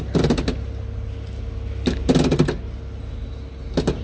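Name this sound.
flap mechanism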